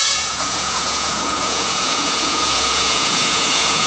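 Kualanamu airport rail link train passing close along the track: a loud, steady rush and rumble of wheels on rail, with a thin steady whine over it.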